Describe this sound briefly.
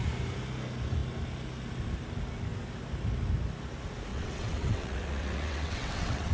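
City street traffic: car and bus engines running and passing close by, a steady low rumble with engine hum rising and falling.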